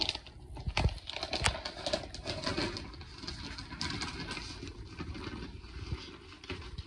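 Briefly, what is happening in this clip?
Cat-treat bag rustling and crinkling, with irregular small clicks and taps.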